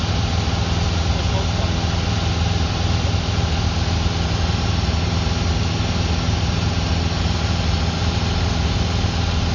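Cessna's piston engine and propeller running steadily in cruise flight, heard inside the cockpit as an even, unchanging drone.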